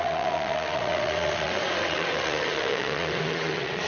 大仁街, Tamsui District - Construction Sound and Exercise sound alarm
Construction Sound, Exercise sound alarm
Zoom H2n MS+XY
Tamsui District, New Taipei City, Taiwan, April 2016